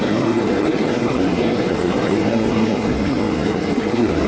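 Jet airliner rolling down the runway for takeoff, heard inside the cabin: steady jet engine noise over the rumble of the wheels on the runway.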